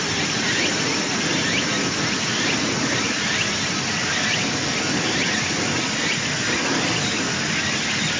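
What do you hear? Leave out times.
Outdoor ambience: a steady high, insect-like buzz.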